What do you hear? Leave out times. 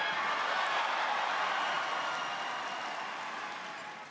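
Live court sound of a badminton doubles match in a large hall: rackets striking the shuttlecock, shoes squeaking and stamping on the court floor, and players' voices.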